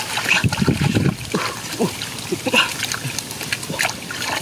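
A plastic basket scooped through shallow muddy water and lifted out, water splashing and trickling through its holes in irregular bursts.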